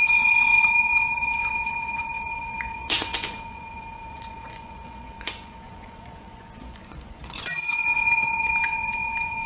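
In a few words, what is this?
service bell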